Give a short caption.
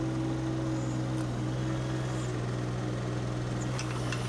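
Caterpillar 301.5 mini excavator's diesel engine running steadily while its hydraulics work the boom and bucket.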